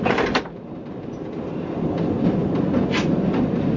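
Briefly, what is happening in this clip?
Heritage tramcar running on street rails.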